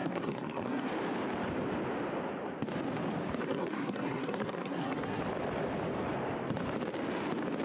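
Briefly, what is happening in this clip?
Aerial fireworks display: a dense, unbroken barrage of shell bursts and crackle, the reports running together without pause.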